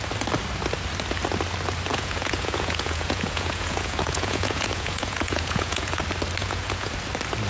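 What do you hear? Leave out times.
Rain pattering on a tent, heard from inside.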